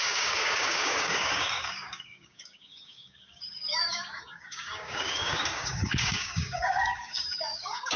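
A metal gate swung open with a noisy scrape and rattle for about two seconds, then a bird repeating a short, high whistled note every few seconds, with chickens clucking.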